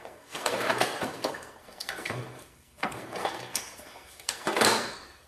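Intake manifold of a BMW M62 V8 being tugged and shifted by hand, scraping and knocking against the engine in about four uneven bursts, the loudest about four and a half seconds in.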